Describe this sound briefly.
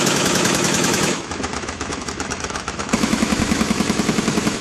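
Machine guns firing long automatic bursts.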